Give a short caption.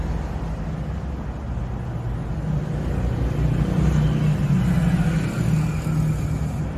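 Engine oil pouring in a steady stream from a Honda D15B's oil pan drain into a bucket, over a steady low mechanical hum. A short loud burst opens it.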